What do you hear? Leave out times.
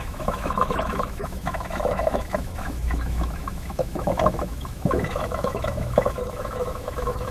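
Chicken broth pouring in a stream from a carton into the stainless steel inner pot of an Instant Pot.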